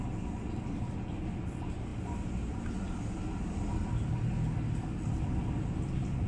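Steady low rumble of background noise, unchanging throughout.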